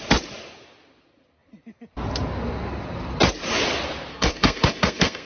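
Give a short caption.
Anderson Manufacturing AM-15 semi-automatic rifle firing.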